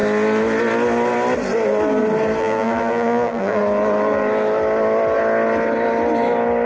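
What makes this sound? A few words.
race car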